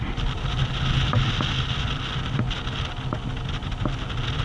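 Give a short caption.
Golf cart driving along a paved road: its motor gives a steady low hum.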